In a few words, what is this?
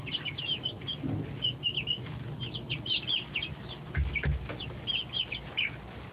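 chick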